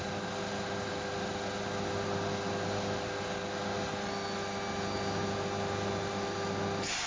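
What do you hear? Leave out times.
Engine start on an English Electric Lightning: a steady hum from the ground power unit.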